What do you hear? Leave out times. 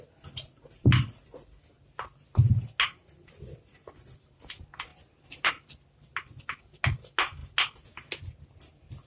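Fingers mixing a ghee and cornflour paste in a small ceramic bowl: faint scattered clicks and taps against the bowl.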